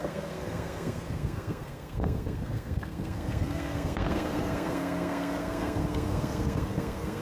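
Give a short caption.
Distant aerial firework shells bursting.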